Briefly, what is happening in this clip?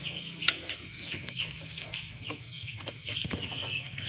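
Background chickens calling continuously: a dense run of short, high, falling calls from many birds over a faint steady hum.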